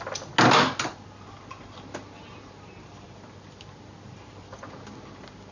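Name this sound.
engine parts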